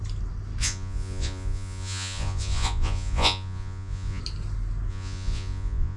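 Light clicks and knocks of kitchen things being handled: a hand blender set down in a batter dish and a carton picked up, over a steady low hum.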